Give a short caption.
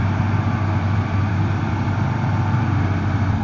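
Galion 850 motor grader's diesel engine running as the machine drives across the yard, its note shifting a couple of times.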